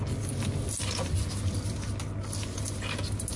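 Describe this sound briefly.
Plastic spring clamps being picked up and clipped onto the edges of a tablet to hold a newly fitted screen in place: scattered light clicks and handling noise over a steady low hum.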